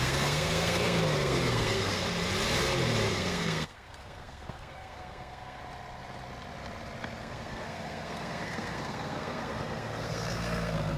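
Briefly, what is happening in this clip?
A four-wheel-drive vehicle's engine revving hard, its pitch swinging up and down several times.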